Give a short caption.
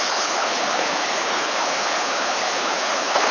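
Steady rush of a rocky mountain stream and its waterfall cascades.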